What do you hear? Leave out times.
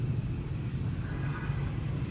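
Steady low rumble.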